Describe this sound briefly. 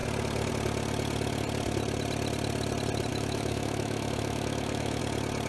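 1955 Allis-Chalmers D270 tractor's four-cylinder spark-ignition engine idling steadily.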